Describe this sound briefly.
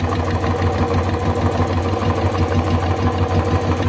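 Royal Enfield UCE single-cylinder engine idling with a fast, even ticking clatter, the 'kit-kit' noise that the mechanic traces not to the cams, tappets, pushrods or rockers but to the diaphragm of the pulse air valve (PAV) emission-control unit.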